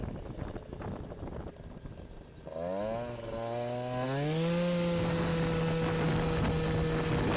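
Tuned two-stroke scooter engine, fitted with a Stage6 Racing kit and an Athena Evo expansion exhaust, under way with wind rushing past the microphone. About two and a half seconds in its buzzing note comes up and climbs in pitch, then holds a steady high note at high revs.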